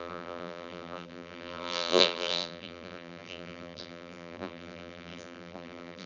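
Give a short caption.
A person eating stew with a metal spoon from a ceramic bowl: wet chewing and a few light clicks of the spoon on the bowl.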